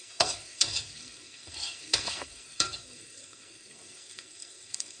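Metal spatula scraping and knocking around a wok while chopped onion, garlic and chilli are stir-fried, a faint sizzle underneath. The scrapes come irregularly, a handful of sharp strokes a second or so apart.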